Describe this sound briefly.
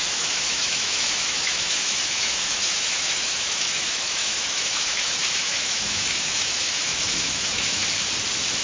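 Heavy rain falling steadily: a dense, even hiss with a fine patter of individual drops.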